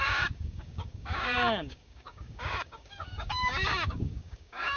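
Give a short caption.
Chickens squawking and clucking in a pen, with a rooster crowing: a hen protests at being caught and held. The calls come in a dense, irregular series of short cries, several gliding down in pitch.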